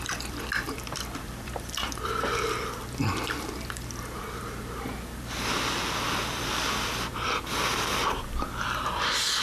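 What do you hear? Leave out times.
Close-miked chewing of instant ramen noodles: wet mouth clicks and smacks come in quick irregular succession.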